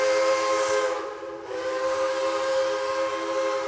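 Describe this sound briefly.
Pennsylvania Railroad 643's three-chime steam whistle blowing a chord of three steady tones over hissing steam.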